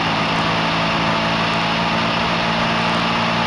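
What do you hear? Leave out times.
Suzuki SV650's V-twin engine running at steady cruising revs, heard on board at speed over a constant rush of wind noise.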